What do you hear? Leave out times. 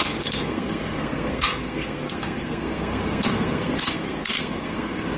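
Scattered sharp metal clinks and taps of hand tools on the steel parts of an automatic transmission being taken apart, as a snap ring is worked off.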